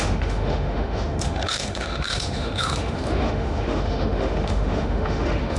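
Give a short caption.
Eating sounds: a series of sharp, crunchy bites and chewing on crisp food, coming in clusters, over a steady low background hum.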